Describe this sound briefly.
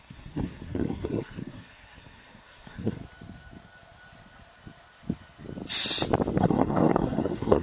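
Freight train of hopper cars rolling slowly on the rails during switching.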